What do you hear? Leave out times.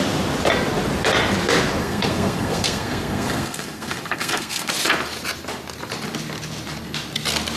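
Hard footsteps on pavement, about six sharp steps at uneven spacing.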